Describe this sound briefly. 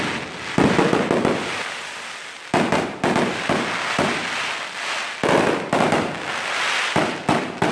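Aerial fireworks going off in a rapid, near-continuous barrage of bangs and crackling bursts.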